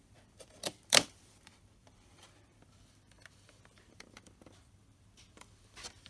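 Handling noise: two sharp knocks about a second in, then lighter clicks and rustles, as a hand and a handheld camera move against boxed toys on a shelf.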